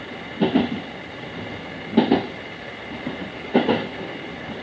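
JR West 221 series electric train running, heard from inside the train: a steady running rumble with a double clack of the wheels over rail joints three times, about every one and a half seconds.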